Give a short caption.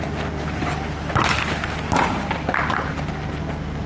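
A volleyball being struck: several sharp smacks at irregular intervals, the first the loudest, over a steady low hum.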